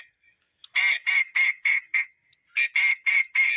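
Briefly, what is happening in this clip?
Duck quacking.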